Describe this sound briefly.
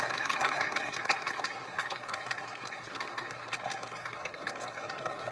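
Electric sewing machine running steadily.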